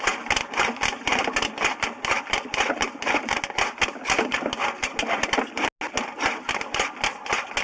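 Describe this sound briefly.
Sewer inspection camera being fed down the line on its push cable.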